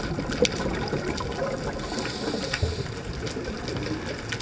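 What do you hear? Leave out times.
Underwater scuba-dive sound: a diver's regulator breathing, with a brief hiss a few times and a rumble of exhaled bubbles.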